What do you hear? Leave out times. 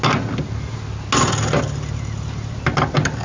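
Sharp, irregular metal clinks from a sailboat's lower-shroud turnbuckle and its fittings as it is turned to tighten the shroud, over a steady low hum.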